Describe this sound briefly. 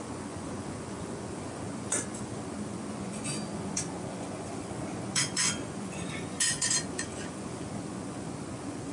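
Metal utensils and a mesh strainer clinking against a glass plate as boiled instant noodles are tipped out and spread: scattered sharp clinks.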